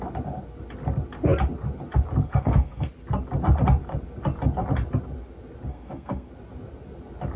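Light, irregular tapping and clicking of fingers on keys, several taps a second, with a few louder knocks in the first half.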